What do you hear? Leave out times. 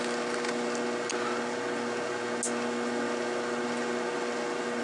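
Microwave oven running with a steady hum.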